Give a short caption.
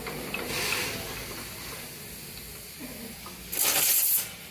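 Crankshaft grinding machine working a JCB engine crankshaft: a low machine hum.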